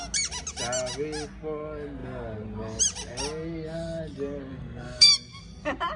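Rubber squeak toy squeaked by a puppy chewing on it: a quick run of sharp, high squeaks about a second in, another around three seconds, and the loudest single squeak near the end.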